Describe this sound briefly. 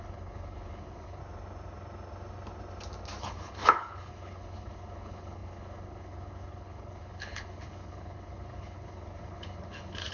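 Kitchen knife slicing a bell pepper on a wooden cutting board.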